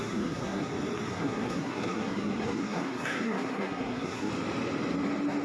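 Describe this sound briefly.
Commuter electric train pulling away from the platform: its motors whine, rising in pitch as it gathers speed, over the steady noise of the train running on the rails.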